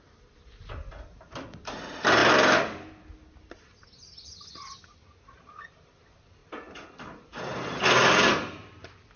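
Power drill running in three short bursts of about a second each, driving screws into a metal gazebo frame.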